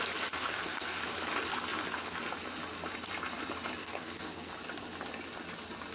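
Beaten eggs sizzling in a hot skillet, the steady sizzle slowly dying down, with a few light clicks.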